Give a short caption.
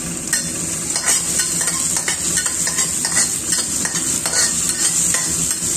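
Diced onion and chopped garlic sizzling in hot oil in a wok, with a metal wok spatula scraping and clicking against the pan as they are stirred.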